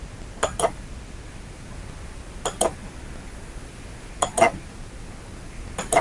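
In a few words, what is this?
click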